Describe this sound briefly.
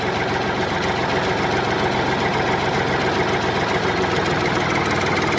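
Tractor engine running steadily without revving.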